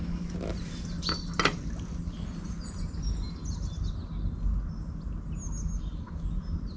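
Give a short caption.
Small birds chirping and singing, short scattered calls throughout, over a low outdoor rumble.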